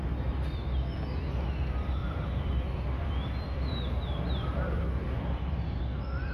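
Small birds chirping now and then, short high calls scattered through, over a steady low background hum.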